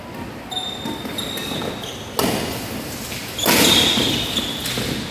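Badminton rally: racket strokes on the shuttlecock, a sharp hit a little under two and a half seconds in and a louder one about three and a half seconds in, each echoing in a large hall. Shoes squeak briefly on the court between the hits.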